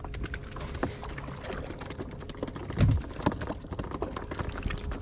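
Rapid scattered clicks and knocks of hands handling fish and gear in a plastic bucket on an inflatable dinghy, with one low thump about two and a half seconds in.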